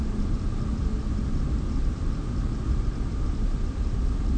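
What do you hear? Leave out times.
Steady low outdoor rumble with a faint, steady high hum above it.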